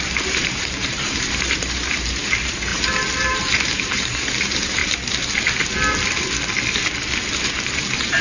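Tandoori momos on a cabbage bed sizzling steadily on a very hot sizzler plate, with a few light clicks from handling.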